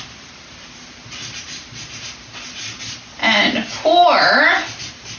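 Marker writing on chart paper: faint scratchy strokes, with a woman's voice slowly saying a word or two about two-thirds of the way through.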